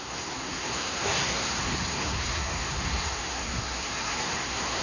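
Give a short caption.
Ryko Select-A-Wash rollover car wash in its brush cycle: water spraying and red cloth wraparound brushes spinning and slapping against a pickup truck's body.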